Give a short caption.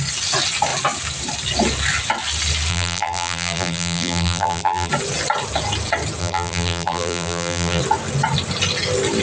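Sliced red onions sizzling in oil in a frying pan, with a wooden spatula scraping and tapping against the pan as they are stirred.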